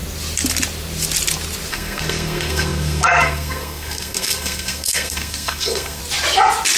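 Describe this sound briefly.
A kitten's claws and teeth scratching and tugging at sneaker laces and fabric.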